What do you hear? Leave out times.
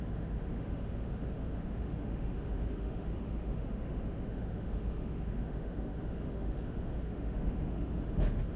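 Steady tyre and engine noise heard inside a car's cabin cruising at about 60 km/h, with three short sharp knocks.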